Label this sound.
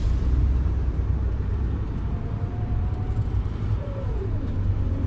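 bus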